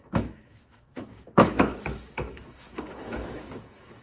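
Plastic shell panel of a Briggs & Stratton Q6500 inverter generator being worked loose and handled: a string of hard knocks and clicks, the sharpest about one and a half seconds in, followed by scraping rattles.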